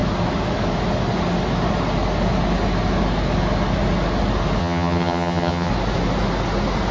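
Steady hum and hiss inside the cabin of a stationary BMW M5 Competition with the car running.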